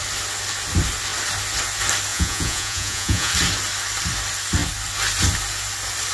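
Beef mince, onion and garlic sizzling in a saute pan, with the scrape and knock of a spatula stirring it every half second to a second.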